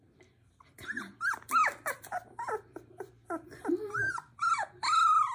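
17-day-old black Labrador retriever puppies whining and squeaking: a rapid string of short high calls, each rising and falling in pitch, starting about half a second in.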